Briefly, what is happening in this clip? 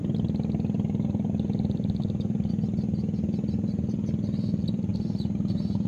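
Steady low engine drone with an even pitch.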